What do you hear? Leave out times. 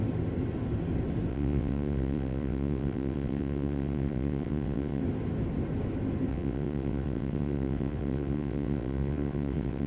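Steady low hum and rumble of a car's engine and tyres, heard from inside the cabin while driving through city streets.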